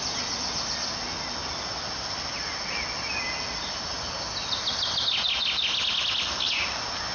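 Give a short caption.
Small songbirds singing over a steady background hiss.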